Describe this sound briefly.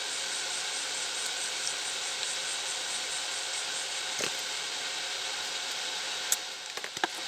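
Steady background hiss with faint steady tones under it, broken by a few light clicks and taps as small plastic parts and tools are handled.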